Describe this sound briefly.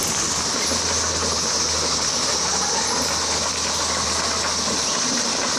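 Horse hooves clip-clopping on the road, with a steady high-pitched chorus of periodical cicadas running underneath.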